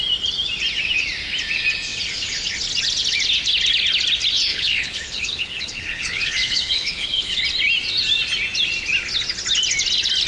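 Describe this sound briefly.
Dense chorus of many songbirds singing at once.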